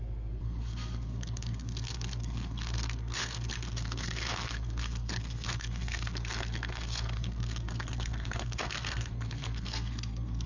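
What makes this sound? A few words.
card pack wrapper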